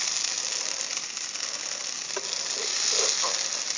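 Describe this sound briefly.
Beef fajita filling of meat, onion and peppers sizzling in a frying pan as it is lifted out with metal tongs, with a few light clicks of the tongs against the pan.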